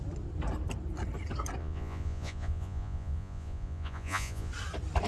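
A person eating sushi: chewing, with small clicks of wooden chopsticks against a plastic food tray. Under it runs a low steady rumble, and there is a short rustle a little after four seconds in.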